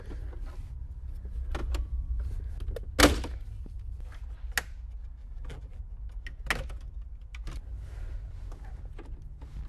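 Plastic clips of a 2021 Ford F-150's long dashboard trim strip popping loose as it is pried off with a plastic trim tool: scattered clicks and snaps, the loudest a sharp snap about two and a half seconds in, over a steady low rumble.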